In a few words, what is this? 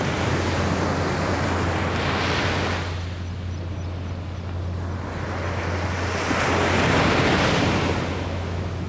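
ocean waves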